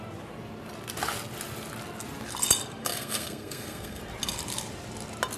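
Ice cubes clinking against glass and a metal ice bucket as serving glasses are scooped full of ice: a string of sharp clinks, the loudest about two and a half seconds in.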